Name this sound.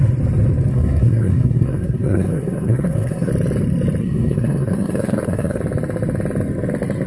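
motorcycle traffic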